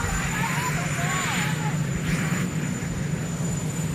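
A steady low drone with faint voices over it during the first couple of seconds.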